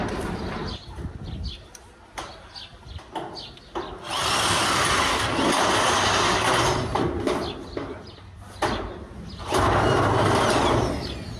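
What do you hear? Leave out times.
Tool work on building materials.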